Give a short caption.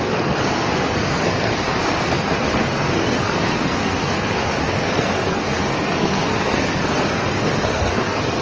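River whitewater rushing over rapids, a steady even rush of churning water.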